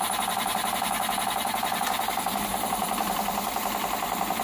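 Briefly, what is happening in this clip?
Whole-body vibration plate exercise machine running, with a steady rapid buzzing rattle while a macaque sits on its platform.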